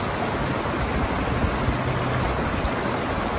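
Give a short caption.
A rocky mountain river rushing over boulders and through small rapids, a steady even rush of water. A few brief low thumps break through.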